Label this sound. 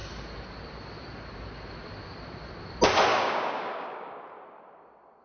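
pistol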